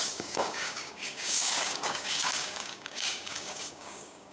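A children's picture book being handled and put down: pages and cover rustling in a few short swishes, with a couple of light knocks.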